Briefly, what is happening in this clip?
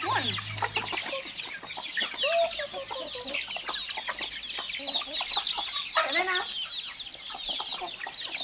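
A flock of free-range chickens feeding: hens clucking and young chickens peeping in many short, overlapping high calls.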